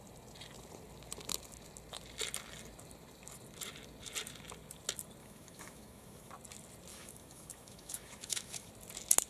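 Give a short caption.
Japanese pond turtles biting into hard food pellets: irregular sharp clicks and crunches, coming in small clusters.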